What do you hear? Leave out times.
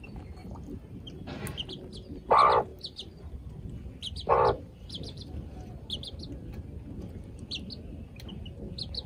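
Chicks peeping in short, high runs of two to four chirps.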